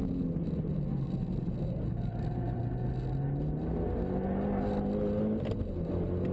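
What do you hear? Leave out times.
Mitsubishi Lancer Evolution IX's turbocharged four-cylinder engine with an aftermarket muffler, heard from inside the cabin while driven flat out.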